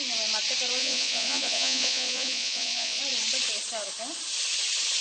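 Chopped onions, tomatoes, green chillies and dry fish sizzling in oil in a metal pot, stirred with a slotted spatula: a steady frying hiss. A voice goes on underneath, pausing briefly between about three and a half and four and a half seconds in.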